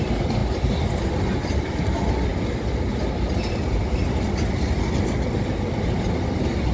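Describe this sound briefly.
Train running along the rails with a heavy rumble and clatter.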